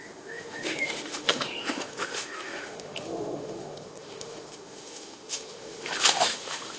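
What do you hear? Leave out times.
Water splashing and sloshing as a Briard dog wades and paws in a shallow garden pond, in several short separate bursts.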